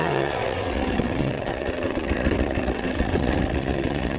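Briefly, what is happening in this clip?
Dirt bike engine heard from the rider's on-board camera, revving up and down as the throttle is worked on the trail.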